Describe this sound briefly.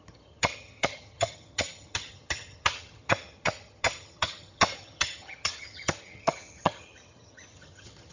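Wood being chopped on a stump chopping block: a few scattered knocks.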